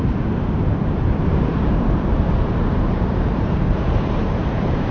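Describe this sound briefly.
Wind buffeting the microphone over the steady wash of surf breaking on a beach.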